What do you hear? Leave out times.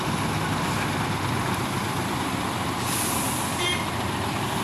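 Heavy diesel trucks running, with a container semi-trailer truck pulling up close.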